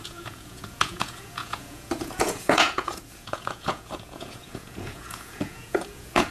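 Plastic toys and small toy boxes being handled and set down on a hard floor: scattered light clicks and taps, with a louder knock a little under two and a half seconds in and another sharp one about six seconds in.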